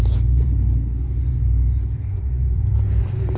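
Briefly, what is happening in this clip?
A low, steady rumble throughout.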